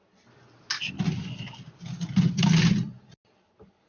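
Plastic model-kit runners (sprues) being picked up and handled on a cutting mat: a sharp click about a second in, then about two seconds of rattling and scraping that stops abruptly.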